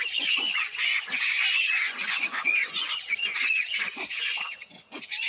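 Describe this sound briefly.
Baby macaque screaming, shrill and almost unbroken, with a few short breaks.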